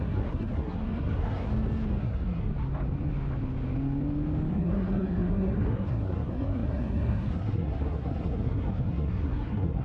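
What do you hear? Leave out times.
Mazda RX-8 with a turbocharged 2.3-litre Duratec four-cylinder, heard from inside the car during an autocross run. The engine note climbs and drops again and again as the car accelerates and slows between cones.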